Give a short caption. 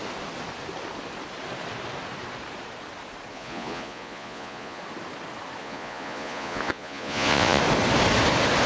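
Sea surf washing against a rocky shore, a steady rushing that swells and fades, with wind buffeting the microphone.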